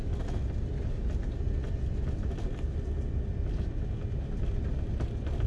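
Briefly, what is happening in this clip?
Steady low rumble inside the cabin of an Airbus A330-300 with its Rolls-Royce Trent 700 engines running, the sound of the airliner waiting to take off.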